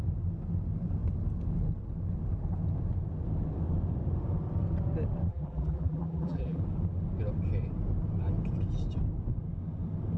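Car engine and road noise heard from inside the cabin while driving slowly: a steady low rumble. Faint voices and a few brief street sounds come through in the middle.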